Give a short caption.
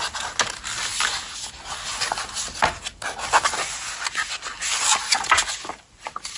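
Paper notebook inserts being leafed through and rubbed inside a leather Traveler's Notebook cover.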